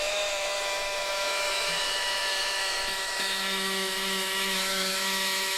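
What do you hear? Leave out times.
A small corded electric bone saw with a round blade starts up.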